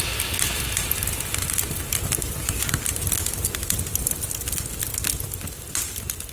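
Wood fire crackling in an open fireplace grate: irregular snaps and pops, with a sharper pop about six seconds in.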